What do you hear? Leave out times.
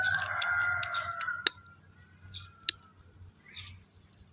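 Close-up crunching and chewing of crisp fruit, many short clicky bites.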